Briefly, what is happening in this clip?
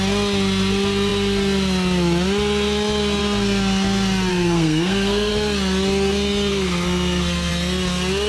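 Two-stroke chainsaw running at full throttle while cutting through a thick tree trunk.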